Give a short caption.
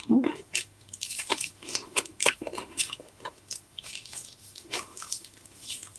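Close-up eating sounds: wet chewing and mouth smacks of saucy chicken stewed in coconut milk with rice, in many short, irregular clicks. A faint steady low hum runs underneath.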